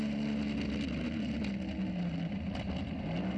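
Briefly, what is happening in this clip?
Jet-drive motor of a jon boat running under way, its engine note dipping and climbing back several times as the throttle is eased and opened again.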